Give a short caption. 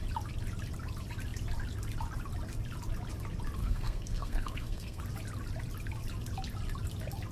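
Water pouring from a spout into a koi pond, splashing and trickling with many small drips and bubbles, over a steady low rumble.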